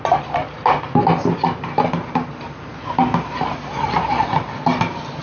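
Metal spoon stirring in a stainless steel bowl, clinking and scraping against its sides at an irregular pace of about two or three clinks a second, some with a short metallic ring. The spoon is dissolving alum in hot water.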